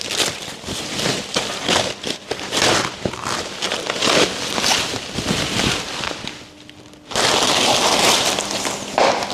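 Plastic protective wrap being peeled away and handled, crinkling and crackling in many quick short rips, with a brief lull about two-thirds of the way through.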